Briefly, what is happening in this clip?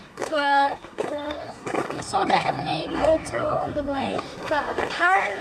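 A child talking, high-pitched and in short phrases, over faint outdoor background.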